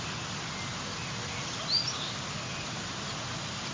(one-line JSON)
{"title": "Ulička III, Rakvice, Česko - moravian village", "date": "2020-04-15 19:35:00", "latitude": "48.85", "longitude": "16.82", "altitude": "161", "timezone": "Europe/Prague"}